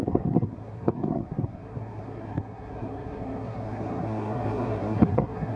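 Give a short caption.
Small boat's engine running steadily at idle, a constant low hum, with irregular clicks and knocks over it.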